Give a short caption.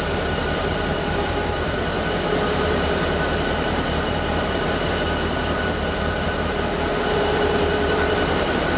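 Roundhouse turntable slowly turning under a 4-6-0 Camelback steam locomotive: a steady low drive hum with a thin high whine held over it.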